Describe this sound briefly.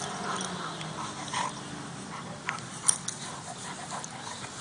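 Two Labrador retrievers play-fighting, faint overall.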